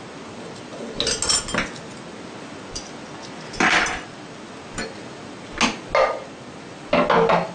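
Steel parts clinking and knocking against a metal-lathe's three-jaw chuck as a workpiece and chuck key are handled. The knocks come in short clusters: one lasting about a second from about a second in, single clinks around four and six seconds, and a quick run near the end.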